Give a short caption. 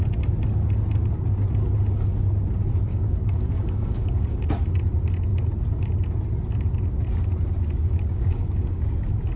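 Deep, steady rumble inside the cabin of an Airbus A350-900 rolling out on the runway just after touchdown: wheels and engines heard through the fuselage.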